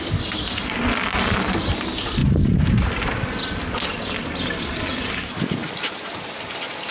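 A bicycle rolling past on asphalt, its tyres hissing on the road, with faint bird chirps; a short loud low rumble comes about two seconds in.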